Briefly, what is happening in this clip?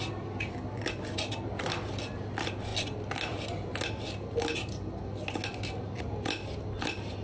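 Kitchen knife chopping small red onions into strips on a plastic chopping board.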